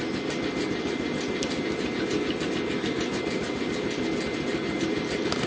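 Steady, rapid mechanical rumble from a premature baby's breathing-support equipment in a neonatal incubator.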